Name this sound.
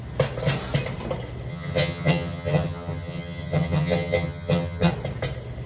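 popcorn machine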